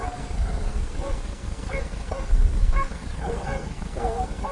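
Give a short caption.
Scent hounds baying in the woods, short repeated cries coming thick and fast as they give tongue on a wild boar's trail.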